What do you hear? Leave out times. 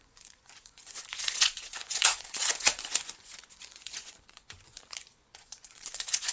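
Foil trading-card pack wrappers, Panini Contenders basketball packs, being torn open and crinkled by hand, one pack after another.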